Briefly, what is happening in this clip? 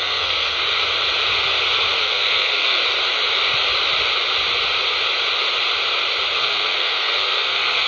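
Steady static hiss from a scanner's speaker, tuned to CB channel 35 (27.355 MHz AM) with no transmission on the channel.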